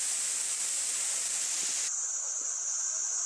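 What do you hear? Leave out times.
Steady rushing hiss of a waterfall, strongest in the high register.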